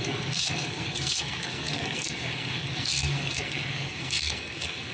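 Beetroot being sliced against the blade of a boti, a handful of short scraping cuts a second or so apart.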